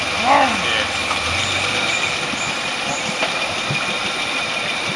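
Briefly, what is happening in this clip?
Nissan Patrol 4WD engine running at low revs while stuck in a deep mud bog.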